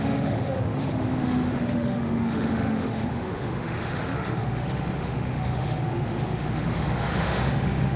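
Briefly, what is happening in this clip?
Inside a Scania Omnilink city bus under way: steady low engine and road rumble.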